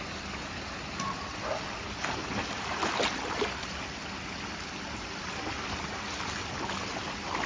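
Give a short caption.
Steady trickling of swimming-pool water.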